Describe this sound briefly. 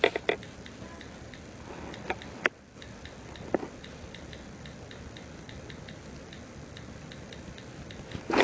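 Typing on a tablet's on-screen keyboard: quick bursts of a few sharp key clicks.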